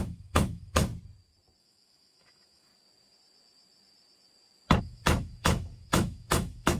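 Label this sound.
hammer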